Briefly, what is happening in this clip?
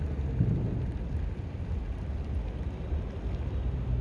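Outdoor city-square ambience: a steady low rumble of traffic and wind on the microphone.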